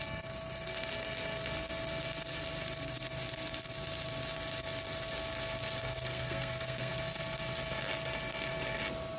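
Stick-welding arc from a 4 mm E6013 electrode on a WeWeld ARC 220 inverter welder set to 130 amps, crackling steadily, with a short break about eight and a half seconds in. At this low current the 4 mm rod still burns, but the arc is somewhat weak.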